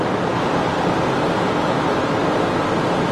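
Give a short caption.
Steady, loud running noise of a car ferry's engine-room machinery, an even mechanical rush with no breaks or changes.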